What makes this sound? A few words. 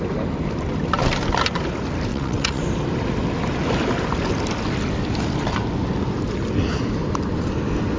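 wind and water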